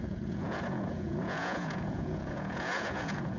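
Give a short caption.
Aprilia RSV4's V4 engine revved repeatedly at a standstill through an aftermarket short carbon-fibre slip-on exhaust.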